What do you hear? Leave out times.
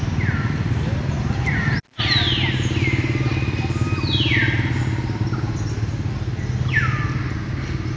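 Birds calling with many quick, high chirps that slide downward, over a steady low hum.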